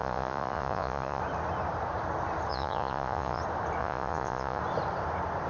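A horse's hooves moving over the ground under a steady rushing noise, with a few faint high chirps about halfway through.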